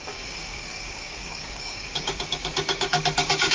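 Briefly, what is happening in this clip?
Wood lathe spinning a wooden bowl while a bowl gouge cuts the inside, a rapid, rhythmic scraping chatter in two long cuts with a short break and a couple of clicks between them.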